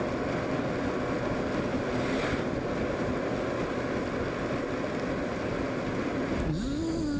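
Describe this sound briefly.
Steady wind rush and engine hum of a Honda CBR600RR sport bike cruising on a wet highway in the rain.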